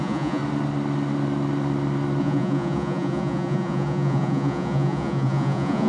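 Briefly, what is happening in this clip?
Class 170 Turbostar diesel multiple unit pulling out of the station.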